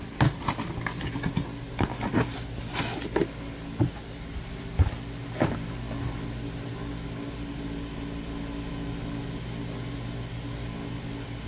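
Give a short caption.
Cardboard shipping box being handled and opened by hand: scattered rustles, clicks and scrapes of cardboard.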